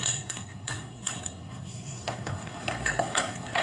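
A metal spoon clinking against a glass jug and bowl while mixing. A quick run of sharp clicks comes first, then after a short pause a few clinks that ring briefly.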